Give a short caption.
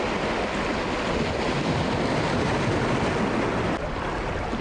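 Sea waves washing and breaking among shoreline rocks, mixed with wind rumbling on the microphone, a steady noise with no pauses.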